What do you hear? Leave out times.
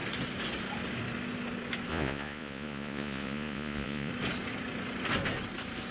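Automated side-loader garbage truck running its engine at a steady speed while the hydraulic arm lifts and dumps a plastic polybin, with occasional knocks of the bin and arm.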